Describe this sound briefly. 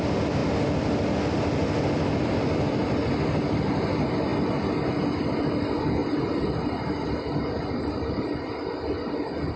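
A stationary passenger train running steadily at the platform.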